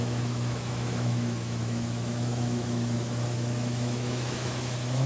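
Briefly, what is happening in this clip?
Mercury outboard jet motor running under way.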